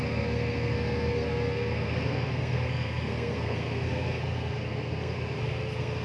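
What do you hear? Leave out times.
Komatsu excavator mounted on a cargo ship running with a steady low rumble from its engine and hydraulics as it swings and works a clamshell grab.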